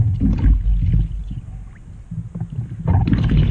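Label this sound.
water splashing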